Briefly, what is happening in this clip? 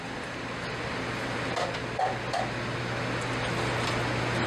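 Wooden chess pieces set down hard on a wooden board and chess-clock buttons pressed in a fast blitz game: about fifteen sharp, irregular clacks and taps over a steady background hiss.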